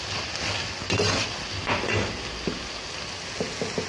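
Potato chunks and broccoli florets sizzling in hot oil and spice paste in a frying pan while a spatula stirs them, scraping and knocking against the pan a few times in the middle, the loudest knock about two seconds in.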